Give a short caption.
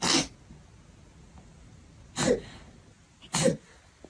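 Three short, sharp sneezes.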